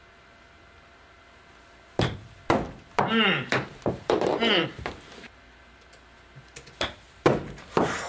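Golf chip shots: a series of sharp knocks from clubs striking balls and balls landing, starting about two seconds in.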